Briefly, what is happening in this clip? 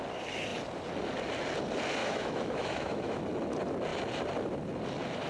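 Wind rushing over the camera microphone while sliding fast down a groomed snow slope, mixed with the hiss of snow underfoot.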